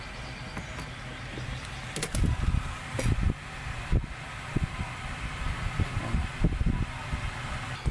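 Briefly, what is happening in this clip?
Irregular knocks, clunks and clicks of metal parts being handled as the spin motor's shaft is aligned with the spin basket shaft of a twin-tub washing machine. A steady low hum runs underneath.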